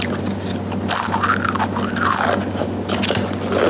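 Pringles potato chip being bitten and chewed: a series of crisp crunches, the first and loudest about a second in, with several more after it.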